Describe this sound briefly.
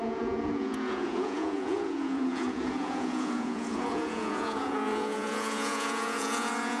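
Historic Formula 2 single-seater racing cars running at high revs as they pass. The engine notes climb and drop back again and again through gear changes and lifts for the corners.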